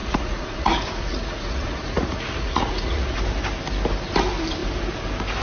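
Tennis rally on a clay court: about five sharp pocks of the ball off the rackets, spaced roughly a second and a half apart, over a faint steady hum.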